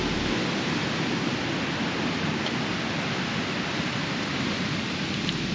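Steady rushing noise of ocean surf and wind along a rocky coastline, with no single wave or gust standing out.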